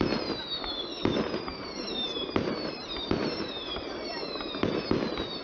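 Fireworks display: about seven sharp bangs at irregular intervals, with a pair about four and a half seconds in, over overlapping high whistles that glide down in pitch.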